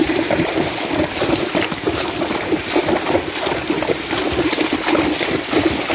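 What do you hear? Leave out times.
Hooves of a palomino mare and a paint horse splashing as they walk through shallow flood water, an irregular run of splashes and sloshing.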